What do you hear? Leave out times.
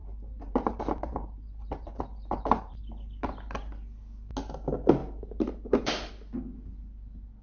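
Hands shaping pizza dough into a ball on a worktop, with light taps and clicks, while birds chirp in the background.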